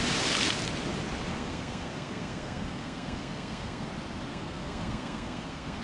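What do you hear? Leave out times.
Ocean surf breaking on coastal rocks.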